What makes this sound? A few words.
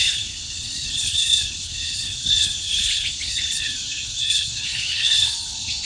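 birds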